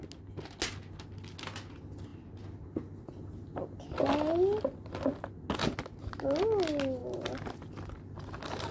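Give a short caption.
A plastic toy box being opened.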